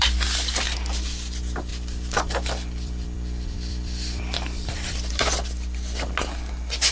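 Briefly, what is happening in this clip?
Book pages being handled and separated by hand: faint rustles and light taps.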